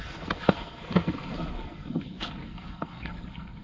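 Small choppy waves lapping and slapping against a kayak hull, with scattered irregular taps and splashes.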